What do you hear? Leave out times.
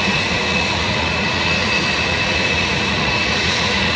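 Twin-engine turbofan jet airliner taxiing slowly at low thrust. Its engines give a steady whine with a high whistling tone over a low rumble.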